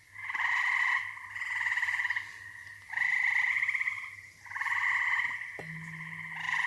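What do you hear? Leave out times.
A chorus of frogs calling from a pond.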